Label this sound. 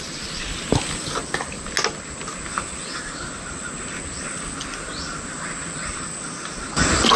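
insects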